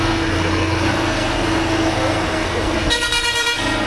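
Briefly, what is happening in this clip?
Local bus running along a rough mountain road, heard from its roof: steady engine and road noise.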